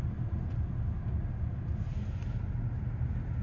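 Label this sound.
car interior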